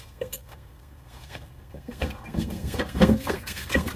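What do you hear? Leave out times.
Kitchen tap running into a sink as a sweet potato is washed.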